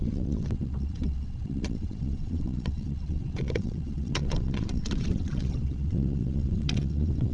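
Steady low wind rumble on the microphone, with scattered light clicks and taps from fishing tackle and a just-landed catfish being handled on a kayak.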